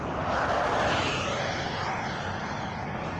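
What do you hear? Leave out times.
Road traffic passing close by.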